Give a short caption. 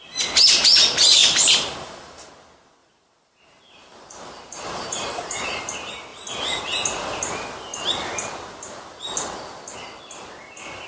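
Forest birds singing and calling, mostly high chirps over a soft woodland background.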